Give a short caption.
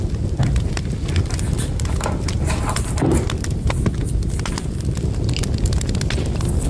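Paper and plastic packaging of MacBook Pro accessories being handled and unwrapped.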